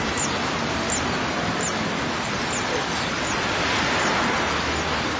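Dense, steady wash of many layered garden field recordings, street traffic and wind blended into one continuous noise. A short high chirp repeats about every three quarters of a second and fades in the second half, and a low hum comes in near the end.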